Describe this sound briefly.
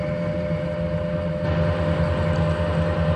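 Harrison metal lathe running with a steady whine.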